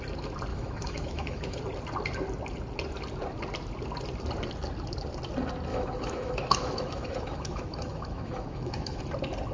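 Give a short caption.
Water pouring into a shallow container of poppy seeds, trickling and splashing with small drips.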